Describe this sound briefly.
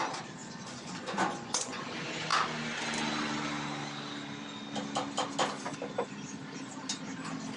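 Scattered metallic clinks and knocks from tools and steel parts being handled while working under a stainless-steel tricycle sidecar.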